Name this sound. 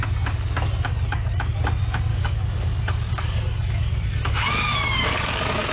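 power drill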